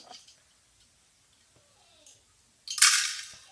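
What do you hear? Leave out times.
Lego plastic parts clicking a few times as the garbage truck's front-loader arms are gripped and moved by hand.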